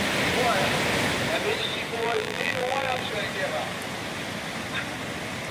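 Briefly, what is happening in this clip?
Steady rushing roar of whitewater rapids.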